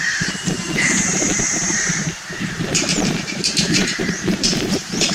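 House crow cawing several times over a steady low background rumble.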